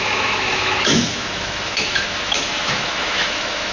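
Panoramic dental X-ray machine running as its arm swings around the patient's head: a steady hum that stops with a sharp click about half a second in, then a few lighter ticks.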